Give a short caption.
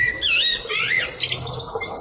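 Male common blackbird singing.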